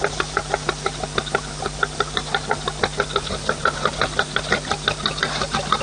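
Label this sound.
animal calls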